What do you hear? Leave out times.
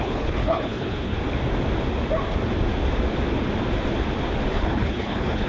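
Water pouring over a curved weir and churning in the stone channel below, a steady loud rush.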